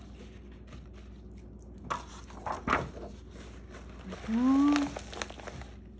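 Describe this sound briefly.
Soft rustling and light taps of flower petals and leaves being handled and laid on a sheet of paper on a stone countertop.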